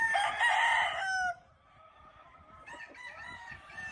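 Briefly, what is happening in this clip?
Gamefowl roosters crowing, several calls one after another.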